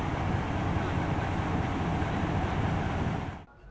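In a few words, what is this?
diesel locomotive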